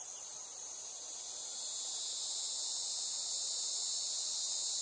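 Steady high-pitched insect chorus, with a cicada's louder buzz swelling in from about half a second in and cutting off near the end.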